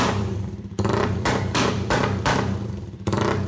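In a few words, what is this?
motorcycle engine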